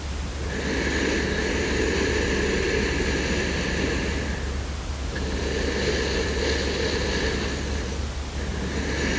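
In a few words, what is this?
breathing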